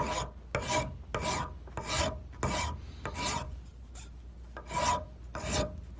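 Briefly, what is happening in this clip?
Hickory hammer handle being hand-sanded with an abrasive strip pulled back and forth around it, shoeshine-style.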